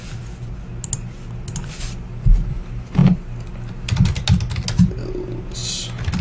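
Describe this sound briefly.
Typing on a computer keyboard: irregular runs of key clicks, with pauses and some louder single taps.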